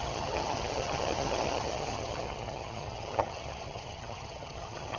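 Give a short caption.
Wind buffeting the microphone and water rushing past the hull of a sailboat under way, a steady rushing noise.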